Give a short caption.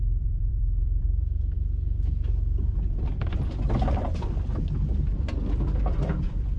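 An off-road 4x4's engine runs steadily under load while climbing a forest track.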